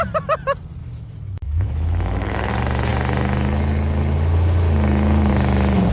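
Cammed 6.0-litre V8 of a Chevy Silverado running under heavy throttle as the truck drives through snow and mud. The engine sound breaks off briefly just under one and a half seconds in, then climbs louder and fuller toward the end.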